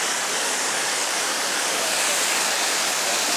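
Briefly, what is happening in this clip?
Horcones River water rushing over rocks and small waterfalls: a steady, even rush that never lets up.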